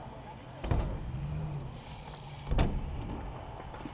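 Two dull thumps, one about a second in and one near the end, over a low steady rumble.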